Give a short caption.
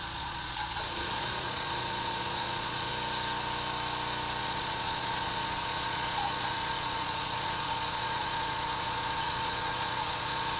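High-pressure sewer jetter's engine-driven pump running steadily as the nozzle hose is fed down a drain line. It is a constant mechanical hum.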